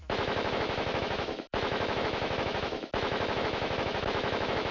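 Automatic rifle fire in rapid continuous bursts: two bursts of about a second and a half each, then a third that keeps going. Each burst starts and stops abruptly.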